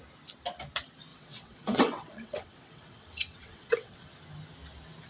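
Eggs being cracked with a knife over a blender jar: a string of short, sharp taps and clicks of the blade on the shells and the shells breaking, the loudest about two seconds in.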